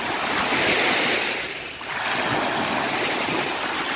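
Small waves breaking and washing up a sandy shore: a steady surf hiss that swells, eases off about halfway through, and builds again.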